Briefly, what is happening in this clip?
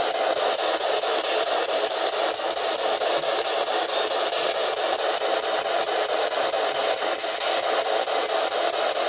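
P-SB11 spirit box sweeping through radio frequencies: a loud, steady hiss of radio static, chopped into a fast, even flutter by the rapid frequency sweep.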